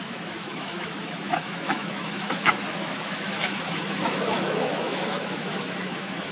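Steady outdoor background noise with a low hum, broken by a handful of short, sharp clicks or squeaks in the middle, the loudest a little under three seconds in.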